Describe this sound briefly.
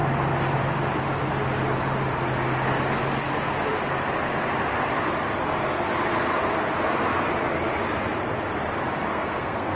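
Steady background traffic noise.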